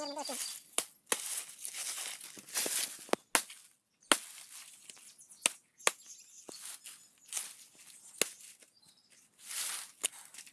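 Machete chopping into the fibrous crown of a felled coconut palm: irregular sharp blade strikes, mixed with the tearing and rustling of leaf sheaths and fibre being cut and pulled away.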